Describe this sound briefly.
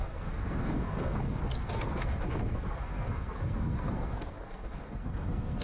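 Fat bike ridden fast on a snowy trail: a steady rumble of wind on the microphone and tyres rolling over snow, with a few sharp clicks and rattles.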